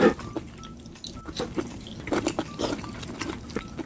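Close-miked eating sounds: fingers squelching through saucy shell-out seafood and chewing, made up of short wet clicks and smacks. The loudest comes near the start, and a cluster follows about two to three seconds in.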